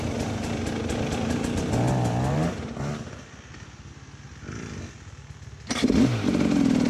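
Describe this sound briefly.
Dirt bike engine running on a trail ride.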